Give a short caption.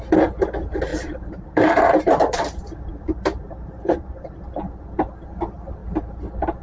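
Plastic housing of an HP Photosmart C4480's scanner unit clicking and cracking as a flat-blade screwdriver pries it apart.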